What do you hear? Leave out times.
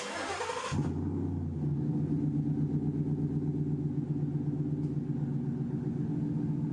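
2016 Ford Mustang GT's 5.0 V8.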